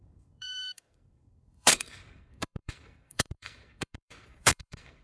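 A shot timer beeps once, and about a second later an AR-style rifle fires a quick series of shots, several coming in close pairs, each with a short echo. The first shot is the loudest.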